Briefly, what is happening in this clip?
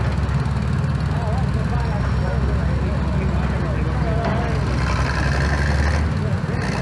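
Several small tractor engines running steadily, with louder surges now and then, typical of the machines working under load.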